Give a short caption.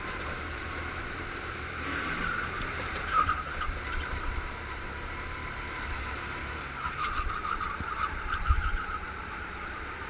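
Go-kart engine running at racing speed through a lap, with wind rumbling on the onboard microphone. Tyres squeal in several bursts through the corners.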